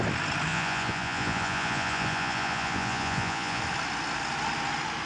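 Massey Ferguson 385 tractor's diesel engine running steadily under load as it pulls on a tow chain, its rear tyre churning in wet mud.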